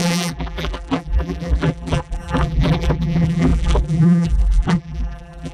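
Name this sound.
power tool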